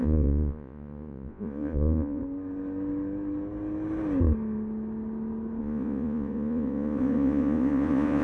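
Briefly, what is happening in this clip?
BMW M2's turbocharged 3.0-litre straight-six pulling through the gears under throttle. The engine note climbs steadily and drops sharply at each upshift, with sharp snaps at several of the shifts.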